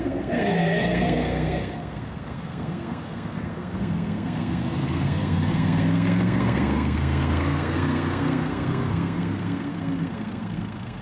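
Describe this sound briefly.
Classic cars and pickup trucks driving slowly past one after another, their engines running at low speed.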